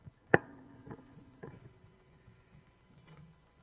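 Metal communion trays clinking as they are lifted and set down: a sharp clink less than half a second in that rings briefly, then a second, softer clink that rings on for over a second.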